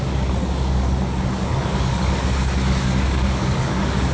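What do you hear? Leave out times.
C-130 Hercules's four turboprop engines running as the aircraft taxis toward the listener: a steady, deep propeller drone that grows louder.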